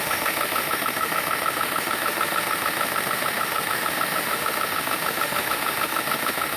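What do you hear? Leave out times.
GX 18-volt battery-powered PCP air compressor running steadily under load, its piston pumping in a fast, even pulse as it fills a PCP air rifle's air reservoir.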